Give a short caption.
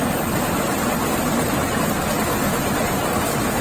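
Yongwon SP300 Super cone crusher (M type) running at 1050 rpm and crushing rock, together with the conveyors carrying the crushed stone: a steady, loud mechanical din.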